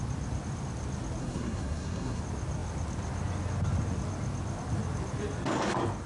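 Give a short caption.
Four loud, sharp clattering knocks spaced irregularly over a steady low hum, typical of a stunt scooter hitting concrete.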